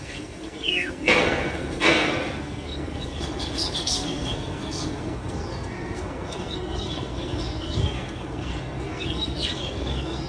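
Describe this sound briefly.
Songbirds chirping and calling in a tree.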